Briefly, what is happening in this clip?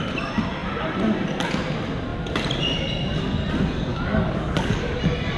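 Badminton rackets hitting a shuttlecock in a rally.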